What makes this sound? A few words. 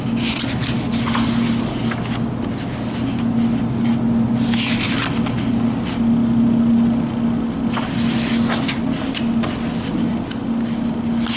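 book pages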